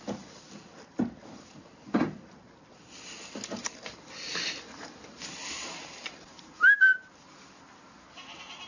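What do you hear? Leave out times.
Goats jostling at a wooden pen as they are hand-fed.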